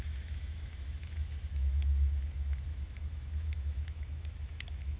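A steady low rumble with faint, scattered crackling pops of fireworks. A louder burst of firework crackling starts right at the end.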